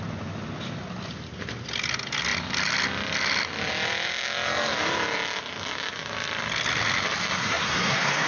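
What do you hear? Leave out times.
Mud-bog truck engine revving hard, its pitch wavering up and down with the throttle.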